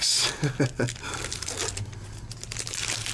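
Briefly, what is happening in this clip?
Trading-card box packaging and foil pack wrappers being torn open and crinkled by hand, a series of short rustling, tearing bursts as packs are ripped and cards pulled out.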